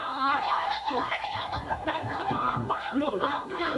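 Several adult voices, women and a man, shouting over each other in a heated argument in Burmese.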